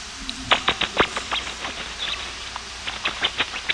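A tickled rat's ultrasonic vocalizations, made audible, heard as a run of short, sharp little squeaks in quick irregular clusters starting under a second in. These are the calls the rat makes while being tickled, its 'laughter' in play.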